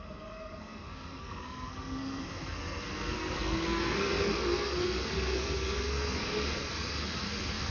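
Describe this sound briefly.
SKM electric multiple unit running past on the tracks.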